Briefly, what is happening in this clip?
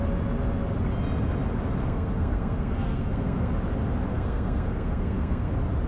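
Steady drone of a Cessna 172's four-cylinder piston engine and propeller in level flight, heard inside the cabin.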